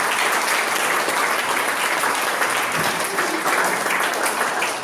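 Audience applauding, a dense stretch of many hands clapping that begins to die down near the end.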